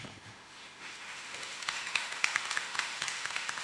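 An audience applauding, starting about a second in and building into steady clapping from many hands.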